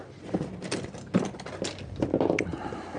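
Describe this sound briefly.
Scattered light clicks, knocks and rustling, as of objects being handled.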